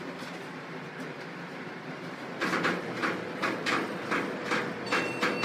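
Montgomery Kone elevator car setting off downward: a steady low hum, then from about halfway an irregular run of rattling, clattering knocks as the car shakes in motion.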